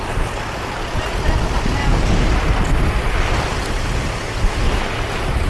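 Wind buffeting the microphone of a camera carried on a moving bicycle: a steady, gusting low rumble with a lighter hiss above it.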